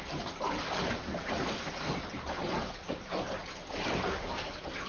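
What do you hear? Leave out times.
Water splashing and lapping against the hull of a sailing yacht, with wind buffeting the microphone: an uneven wash of noise with frequent small surges.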